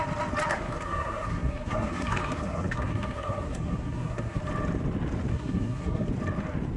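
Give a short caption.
Mountain bike rolling fast downhill over a wooden boardwalk and onto gravel: wind buffeting the microphone and a steady tyre rumble with small knocks.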